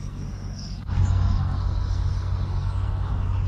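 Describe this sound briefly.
Birds chirping in short high calls over faint outdoor background noise.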